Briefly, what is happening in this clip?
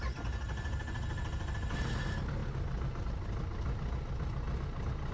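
Schweizer 269C-1 helicopter's four-cylinder Lycoming piston engine starting.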